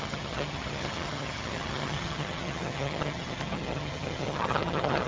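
Rough storm surf breaking and washing around a concrete jetty and onto the beach, with wind buffeting the microphone in an uneven low rumble. The rush of the surf grows louder near the end.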